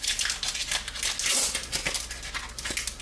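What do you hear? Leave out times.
Foil wrapper of a Pokémon TCG booster pack being torn open and crinkled by hand, in irregular bursts of crackling.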